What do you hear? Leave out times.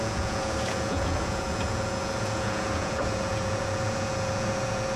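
Steady mechanical hum over a low rumble.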